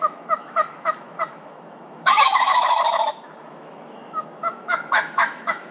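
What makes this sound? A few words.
turkey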